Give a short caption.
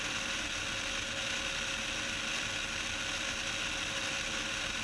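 Steady drone of a Cessna 172's piston engine and propeller in cruise flight, heard inside the cabin, holding an even pitch and level throughout.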